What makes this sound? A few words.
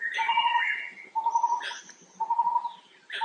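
bird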